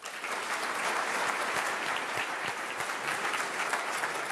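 Audience applauding, a dense steady clapping that builds just after the start and tails off near the end.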